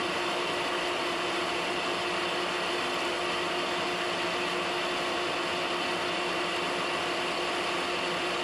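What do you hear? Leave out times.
Metal lathe running steadily with a constant machine hum and whine, its carbide insert tool turning a steel spindle shaft.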